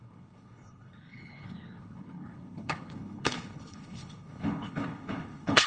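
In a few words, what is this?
knocks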